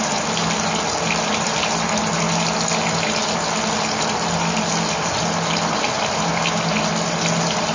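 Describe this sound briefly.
Tap water running steadily and splashing onto a rubber suction-cup bath mat, with a steady low hum under the hiss of the water.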